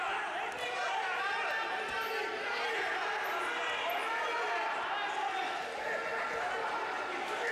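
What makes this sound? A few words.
whistle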